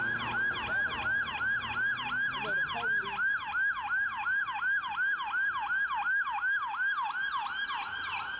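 Emergency vehicle siren in yelp mode, a loud fast up-and-down wail repeating about four times a second.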